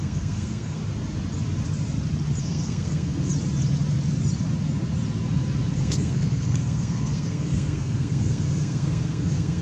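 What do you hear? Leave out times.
Steady low rumble of outdoor background noise.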